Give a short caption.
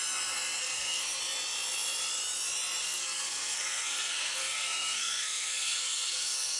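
Chef's Choice EdgeSelect electric knife sharpener grinding a knife blade: a loud, steady, hissing grind as the blade is drawn through the abrasive wheels.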